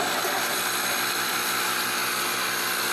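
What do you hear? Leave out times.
Downdraft wood gasifier running and feeding its stove-top burner: a steady mechanical hum with a rushing hiss, the sound of the gasifier's machinery and the woodgas flame.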